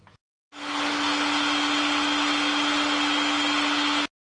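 Electric blender motor running at a steady speed with a constant hum, whipping egg and oil into mayonnaise. It starts about a second in and cuts off abruptly near the end.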